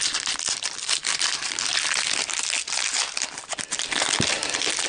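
Foil wrapper of a football trading card pack being torn open and crinkled by hand: a dense, continuous run of crackling and rustling with a few sharper snaps.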